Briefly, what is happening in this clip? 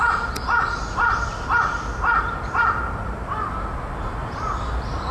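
Large-billed crows cawing in several bursts of quick, repeated caws with short pauses between the bursts.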